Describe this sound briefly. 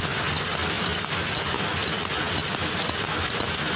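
Belt-driven screw-making machine running steadily with a fast, regular mechanical clatter, small steel screws rattling into a metal pan.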